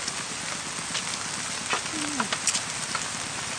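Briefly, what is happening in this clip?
Beef frying in butter in a large pan, a steady sizzle, with a few sharp clicks of chopsticks and tongs against the pan.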